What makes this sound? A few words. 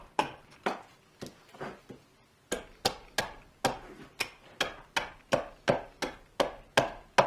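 axe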